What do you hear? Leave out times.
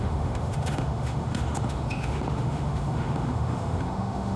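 Tennis rally on a hard court.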